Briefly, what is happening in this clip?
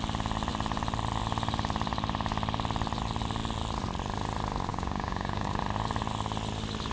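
Petrol lawnmower engine running steadily while mowing, with a fast, even firing rhythm.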